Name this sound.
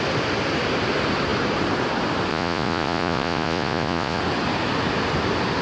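waterfall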